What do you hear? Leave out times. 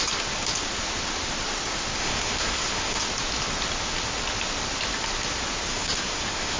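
Typing on a computer keyboard: irregular short runs of key clicks with pauses between them, over a steady background hiss.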